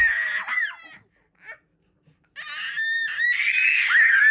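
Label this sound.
child laughter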